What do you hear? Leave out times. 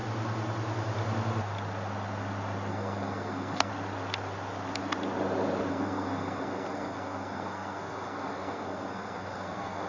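Four turboprop engines of a Lockheed Martin AC-130J Ghostrider droning overhead.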